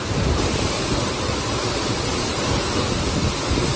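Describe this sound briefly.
Waterfall pouring into its plunge pool: a continuous, even rush of falling water.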